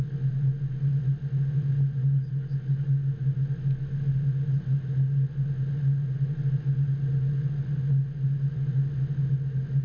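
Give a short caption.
Steady flight-deck noise inside a Boeing 777-200 on approach: a constant loud low hum with fainter steady tones above it, unchanging throughout.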